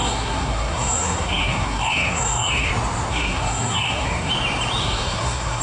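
Birds chirping: short chirps repeated about twice a second, with a thin high whistle about once a second, over steady low background noise.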